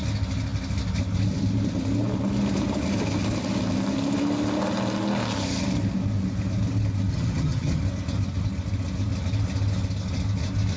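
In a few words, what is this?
car exhaust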